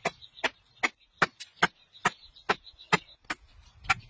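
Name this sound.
bamboo knocking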